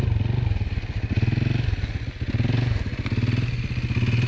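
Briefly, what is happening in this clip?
Beta RR 450 four-stroke single-cylinder enduro dirt bike engine, ridden hard and revving up and down over and over.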